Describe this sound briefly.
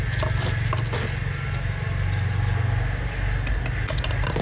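Hand pruning shears snipping through a woody branch, several sharp clicks spread over the stretch, with rustling of leaves and handling noise between them over a steady low hum.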